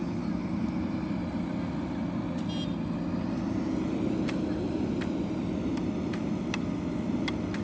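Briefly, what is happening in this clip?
JCB backhoe loader's diesel engine running steadily while the machine digs and loads soil.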